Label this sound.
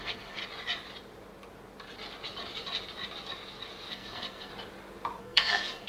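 spoon stirring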